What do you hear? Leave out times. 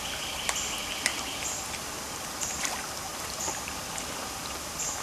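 Pond water lapping and splashing as otters swim and dive, with scattered small clicks and drips.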